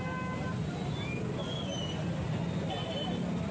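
A vehicle horn gives a short toot near the start, over steady street and traffic noise with people's voices.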